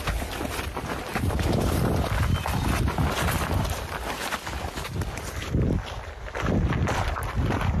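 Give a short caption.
A hiker's footsteps walking steadily along a trail, each step a short crunch.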